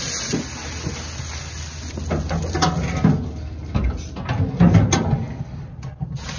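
Hiss of a pump spray bottle misting water, then several metal clunks and knocks as the offset smoker's steel lid is handled and shut.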